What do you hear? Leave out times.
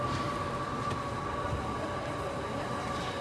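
Ambient drone soundtrack of a projection light show: a steady low rumble under a held high tone, with no beat.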